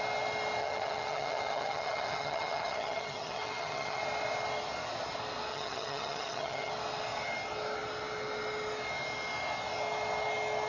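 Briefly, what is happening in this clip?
Handheld heat gun running steadily, its fan blowing with a faint steady whine as it is fanned over wet epoxy resin to pop air bubbles.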